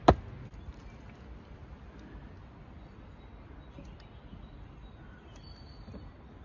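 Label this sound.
wood chopping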